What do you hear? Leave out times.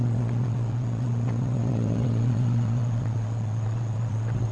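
A steady, low mechanical drone, like an engine running at a constant speed, with several overtones.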